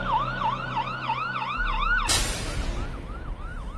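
A siren yelping in a fast rise-and-fall about three times a second. Just past two seconds in, a sudden burst of noise cuts across it, after which the siren carries on more faintly.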